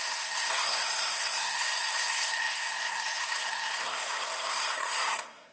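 A Kawasaki FD620D twin-cylinder engine being cranked by its electric starter with a steady whine, cutting off about five and a half seconds in. It spins over much faster than it should, with a grinding noise as it slows down. The mechanic takes this for a sign of low compression.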